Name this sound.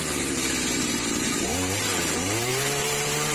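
brushcutter engine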